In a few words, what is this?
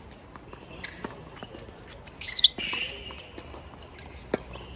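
tennis ball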